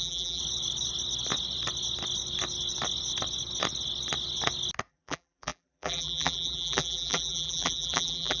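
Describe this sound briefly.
Insects chirring steadily in a high trill.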